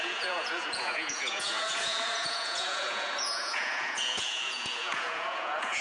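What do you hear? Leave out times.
Basketball bouncing on a hardwood gym floor, irregular sharp knocks, over indistinct shouting and chatter of players echoing in a large gym.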